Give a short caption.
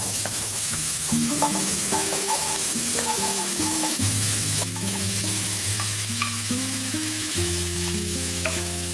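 Food frying in a pan with a steady sizzle.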